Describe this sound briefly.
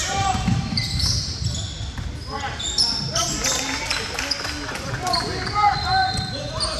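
Basketball game sounds in a gymnasium: a basketball bouncing on the hardwood court amid the indistinct voices of players and spectators.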